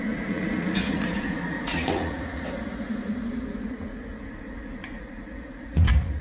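A cabinet drawer being handled: two short scraping slides early on, then a heavy thump about five and a half seconds in as it is pushed shut. A steady low hum lies underneath.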